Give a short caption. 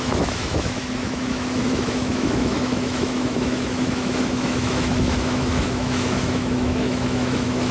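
Speedboat engine running steadily under way, a constant hum, with wind buffeting the microphone and water rushing and splashing along the hull.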